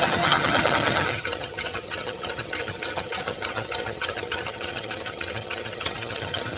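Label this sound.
sewing machine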